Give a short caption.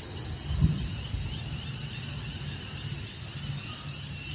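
Steady high-pitched insect chorus trilling without a break. Low rumbling wind buffets the microphone.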